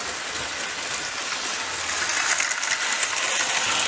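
HO-scale model train running past on its track: a steady rolling rattle of wheels with rapid fine ticks, growing louder about halfway through as the passenger coaches pass close.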